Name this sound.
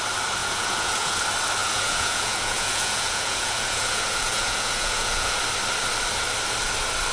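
fire hose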